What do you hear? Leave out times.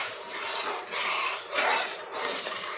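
A metal spoon stirring syrup in an aluminium pan, scraping round the pan's bottom in repeated strokes.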